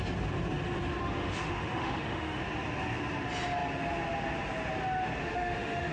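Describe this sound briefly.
Yokohama Municipal Subway 3000S train heard from inside the car while running.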